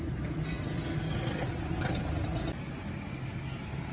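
Steady low rumble of road traffic and engines, with a couple of faint knocks about two seconds in.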